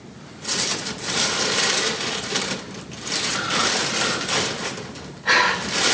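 Tissue paper rustling and crinkling as it is pulled out of a paper gift bag, starting about half a second in, with a short louder burst of voice near the end.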